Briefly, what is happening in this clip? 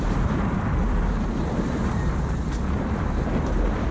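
Sailboat under sail: water rushing past the hull and bow wave, with wind buffeting the microphone, a steady noise.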